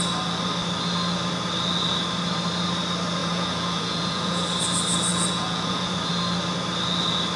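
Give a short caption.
A steady hum holding several steady tones over a hiss.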